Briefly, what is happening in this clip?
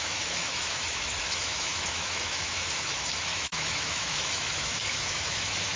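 Heavy rain falling steadily on a wet street, an even hiss of drops.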